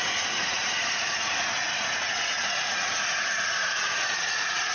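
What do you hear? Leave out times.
Steady loud steam hiss from a standing LMS Fowler 4F 0-6-0 steam locomotive leaking steam at its cylinders.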